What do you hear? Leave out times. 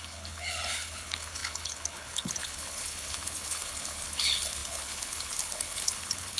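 Egg-battered fish fillets frying in hot oil in a pan, a steady crackling of many fine pops.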